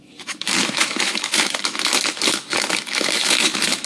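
Plastic snack-chip bag crinkling loudly as it is handled and pulled open at the top, a dense run of crackles starting about half a second in.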